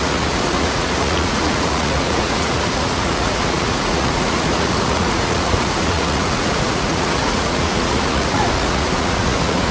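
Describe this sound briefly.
River water rushing over the concrete wave structure of a whitewater park, a steady rush of whitewater forming one standing wave.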